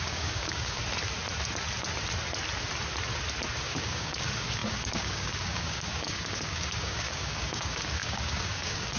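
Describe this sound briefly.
Rain falling: a faint, steady hiss with many irregular sharp ticks of single drops landing on wet ground and leaves.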